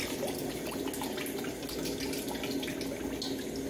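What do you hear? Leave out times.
Water poured from a metal bowl into a large aluminium pot of rice for jollof, with clinks and knocks of the metal bowl, pot and ladle over a steady low hum.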